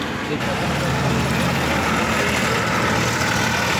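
A road vehicle's engine running close by, growing louder over the first few seconds, with low voices in the background.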